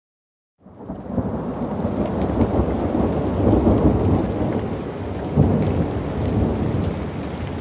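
Rain falling with a rolling rumble of thunder, starting suddenly about half a second in after silence and swelling in the middle, with one sharper crack about five and a half seconds in.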